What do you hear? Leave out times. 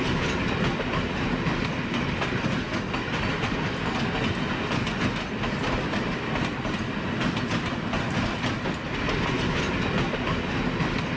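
A train running along the track: a steady running noise from wheels on rail, with many small clicks throughout.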